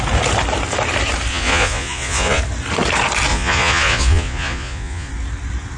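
Disposable aluminium foil roasting pan crinkling and scraping as it is drawn out of a clay oven, then set down with a knock about four seconds in.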